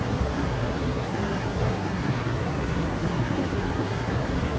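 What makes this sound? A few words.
stream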